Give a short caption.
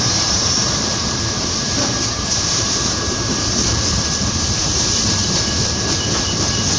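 Freight cars of a BNSF manifest train rolling past at close range, a loud steady rumble of wheels on rail with a thin, steady high-pitched wheel squeal running through it.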